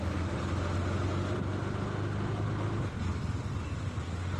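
A motor vehicle's engine running steadily close by: a continuous low drone over general street traffic noise.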